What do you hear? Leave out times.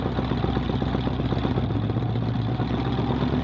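Vintage modified dirt-track race car's engine running steadily, heard from inside the cockpit.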